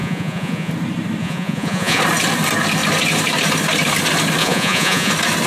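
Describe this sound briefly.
Engine running steadily while a narrow vineyard mulch spreader is driven down a row.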